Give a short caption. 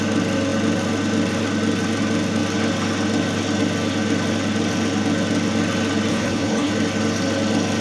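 Single-phase capacitor-run induction motor and the load machine coupled to its shaft, running under load at about 1,444 rpm. The sound is a steady, unchanging hum.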